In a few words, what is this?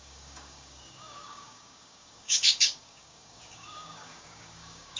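budgerigar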